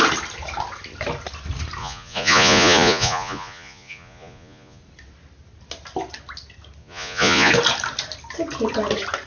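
Water splashing and pouring in a bathtub as a cat is washed, in three bursts with a quieter pause between about three and a half and six and a half seconds in.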